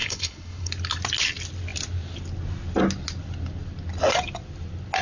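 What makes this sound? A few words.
slime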